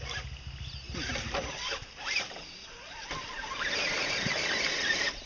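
Radio-controlled off-road truck running, its motor and wheels churning, with faint voices in the background.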